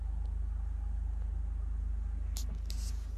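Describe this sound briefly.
Steady low rumble.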